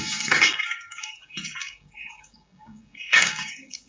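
Garlic cloves being peeled by hand over a steel plate: faint crackling and rustling of dry papery skins, with one sharp clink against the plate a little over three seconds in.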